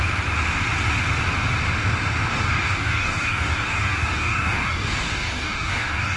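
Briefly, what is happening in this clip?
Steady wind noise from the airflow of a paraglider in flight rushing over the camera's microphone: a deep low rumble under a broad rushing hiss.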